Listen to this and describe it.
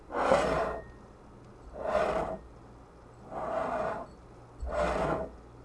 Sound effects > Objects / House appliances
FOODGware-Blue Snowball Microphone Pint Glass, Sliding, Bar Nicholas Judy TDC
A pint bar glass sliding.